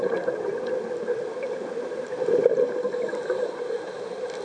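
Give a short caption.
Underwater sound of scuba diving: a steady bubbling, gurgling rush from a diver's regulator and exhaled bubbles.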